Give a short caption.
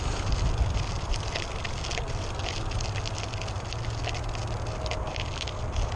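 Trek Domane AL 2 road bike's tyres rolling over a rough, rocky dirt trail: a steady low rumble with irregular crackling and ticking from grit and small stones under the wheels.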